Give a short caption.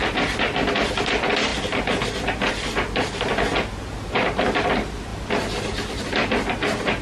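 Marker writing on wrapping paper over a gift box: quick, uneven scratching and tapping strokes.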